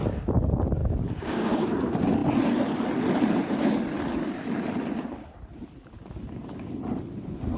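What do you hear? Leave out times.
Wind buffeting the microphone while a snowboard scrapes and slides over choppy, cut-up piste snow.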